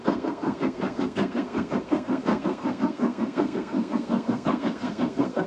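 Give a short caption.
Steam locomotive hauling coaches, its exhaust chuffing in a steady, rapid, even beat with hissing steam.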